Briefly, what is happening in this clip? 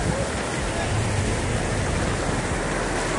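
Steady rush of sea waves and surf with wind blowing across the phone's microphone; a few faint, brief voice sounds from other people in the distance.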